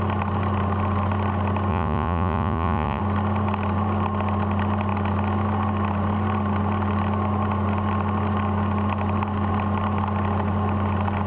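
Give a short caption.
Tractor engine running steadily at a constant speed as the tractor drives along, heard close up from its hood.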